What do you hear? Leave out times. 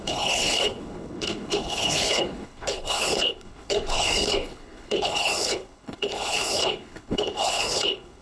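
A steel broadhead's blades are drawn again and again through the diamond-stone grooves of an Ozcut 2 Easy Sharpener.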